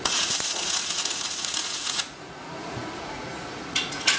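Stick (arc) welding: the electrode's arc crackling steadily for about two seconds as a steel hub is tack-welded onto a bicycle chain sprocket, then stopping. About three and a half seconds in, the arc is struck again for two short crackles.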